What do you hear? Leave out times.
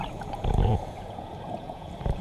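Underwater scuba breathing heard at the camera.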